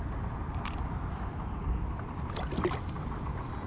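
Steady low rumble of wind and water around a kayak, with a few light clicks and knocks of gear being handled on board, about a second in and again near the end.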